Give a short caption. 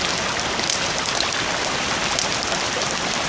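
Rain ambience: a steady patter of dense crackling drops.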